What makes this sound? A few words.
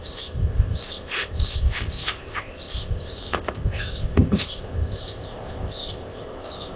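bird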